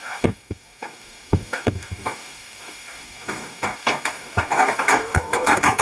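Sharp pops of paintball markers firing inside a wooden bunker: a few scattered shots, then a rapid string of about eight in half a second near the end.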